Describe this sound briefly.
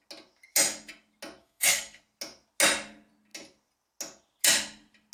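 Hammer driving a punch against a seized steel pin in an aluminium Brembo six-piston brake caliper.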